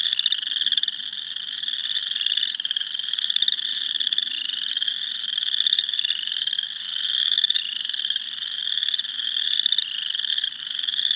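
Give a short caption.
Dense spring chorus of small frogs: many overlapping short, rising trilled calls repeating without pause. The uploader calls the chorus "the crickets".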